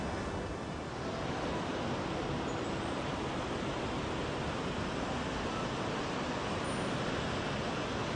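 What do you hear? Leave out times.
Mountain stream rushing: a steady, unbroken sound of fast-flowing water.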